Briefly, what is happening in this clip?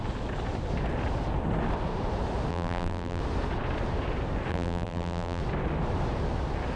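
Trek Slash mountain bike descending a bike-park trail fast: wind buffeting the microphone and knobby tyres running over dirt, with frequent knocks and rattles from the bike.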